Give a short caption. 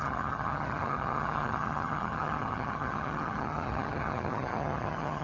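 Road traffic passing on a multi-lane street: a steady wash of tyre and engine noise.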